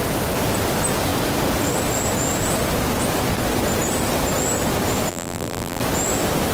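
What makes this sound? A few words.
bird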